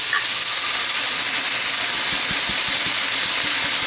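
Sliced sausage and green pepper sizzling steadily in a frying pan as tomato passata is poured in from a glass bottle, with a few soft low knocks about two to three seconds in.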